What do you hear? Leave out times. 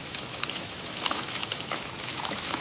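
Dubia roaches crawling over cardboard egg flats and orange halves: faint, irregular scratchy ticks and rustling.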